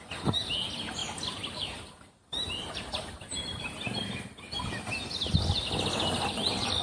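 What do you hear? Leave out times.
Wild birds singing and chirping.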